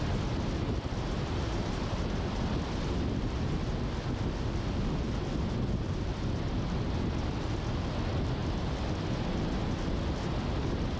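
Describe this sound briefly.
Steady road noise of a car driving along: a low rumble of tyres and engine with a hiss of air over it.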